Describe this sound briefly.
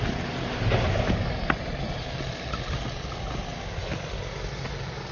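Wind buffeting the microphone with a steady low rumble while walking a rocky mountain path, with a few sharp clicks of steps on stone.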